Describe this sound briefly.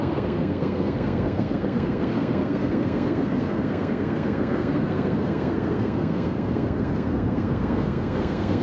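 Freight train of tank cars and boxcars rolling steadily past.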